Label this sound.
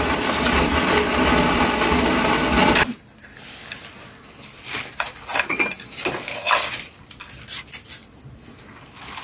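dishes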